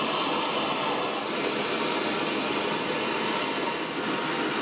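Handheld gas torch burning with a steady hiss, its flame held on a copper tee fitting to heat the joint for soldering.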